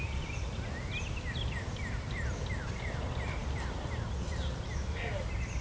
Sound effects > Natural elements and explosions
Suburban American Spring Meadow - Breeze, Birds, Metro Trains
atmosphere, relaxing, spring